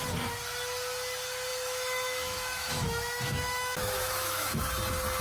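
A power tool running with a steady high whine that dips slightly now and then. Several short knocks sound over it.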